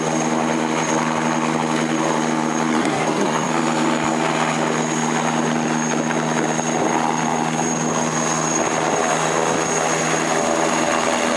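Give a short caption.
Eurocopter Tiger attack helicopter flying low and hovering, its main rotor and twin turboshaft engines running steadily, with a constant high turbine whine over the rotor noise.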